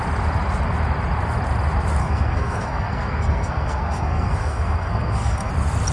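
Steady outdoor ambience of crickets trilling faintly, over a low rumble and the rustle of someone walking through grass.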